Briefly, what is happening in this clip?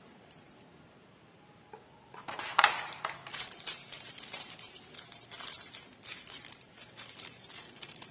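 Earphone packaging being handled during unboxing: a cardboard box opened and plastic wrapping crinkling.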